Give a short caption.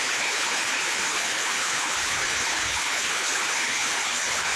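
Small waterfall pouring over rock into a shallow pool: a steady rush of falling water.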